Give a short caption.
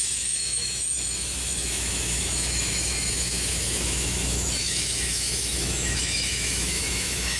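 Freight train cars rolling past on steel wheels, with a steady rumble and several high-pitched wheel squeals that come and go, plus some clickety-clack over the rail joints.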